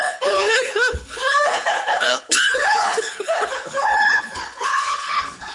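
High-pitched laughter in quick repeated bursts, with a single sharp knock about two and a half seconds in.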